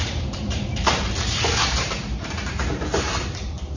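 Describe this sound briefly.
Handling noise from a mountain bike's handlebar and cables being moved about in a work stand.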